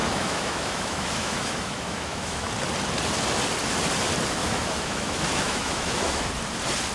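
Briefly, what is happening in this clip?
Ocean surf breaking against a rocky shore: a steady wash of water noise that rises and falls in several swells.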